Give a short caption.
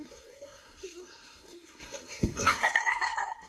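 Children's wordless laughing and excited squealing voices.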